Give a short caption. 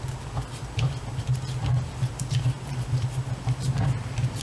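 Small metal clicks from a screwdriver turning the last screw out of a sheet-metal hard-drive caddy.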